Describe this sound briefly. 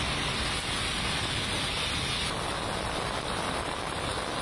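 Heavy rain pouring onto a flooded city road, a steady hiss of rain and splashing with traffic moving through the water.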